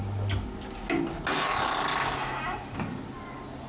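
Traction elevator's steady running hum cuts off about a second in as the car stops, followed by a few sharp clicks and a rushing slide about a second long, typical of the car doors opening.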